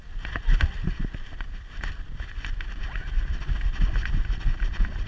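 Handling noise from a GoPro strapped to a Staffordshire bull terrier's back as she moves: a jostling low rumble with irregular knocks and clicks from the camera mount.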